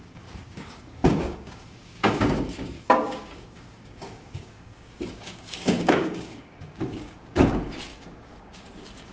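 Large sheet of oriented strand board (OSB) knocking and scraping against a glass door and its frame as it is manoeuvred upright to board the door over: about five heavy, irregular thumps, each with a short scrape after it.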